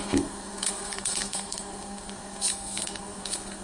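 Trading card packs and cards being handled on a desk: a run of light clicks and rustles, mostly in the first two seconds, with a soft thump about a third of a second in. A steady low hum runs underneath.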